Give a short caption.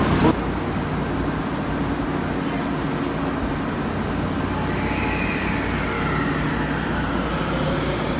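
JR West Thunderbird limited express electric train pulling out and accelerating.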